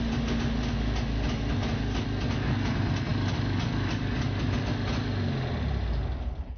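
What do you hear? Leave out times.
ČZ 350 motorcycle's air-cooled two-stroke twin engine idling steadily on its first run after winter storage.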